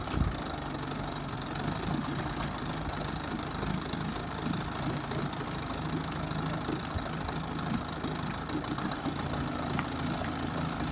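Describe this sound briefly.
A 1964 Johnson 40 hp two-stroke outboard running in a test barrel, its propeller churning the water.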